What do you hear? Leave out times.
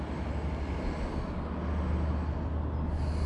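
Wind buffeting the microphone.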